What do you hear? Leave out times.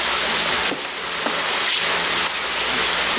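A steady hiss throughout.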